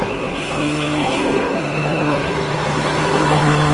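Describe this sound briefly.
A rake of passenger coaches being shunted slowly past at close range, its wheels squealing on the rails in several bursts.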